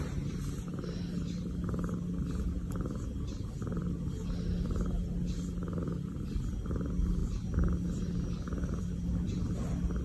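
Cat purring softly, a fine rattling purr that swells and eases about twice a second with its breathing.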